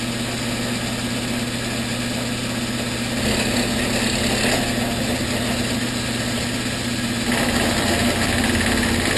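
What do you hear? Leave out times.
Vertical milling machine running with its spindle turning and a cutter working a hole in a metal block.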